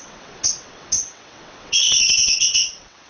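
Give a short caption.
Lovebirds giving short, shrill chirps.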